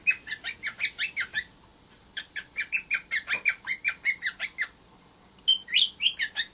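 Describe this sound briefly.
Cockatiel chattering.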